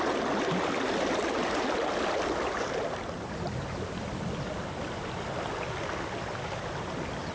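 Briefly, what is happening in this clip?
Rushing, splashing water of a shallow sand-bed creek running in standing waves.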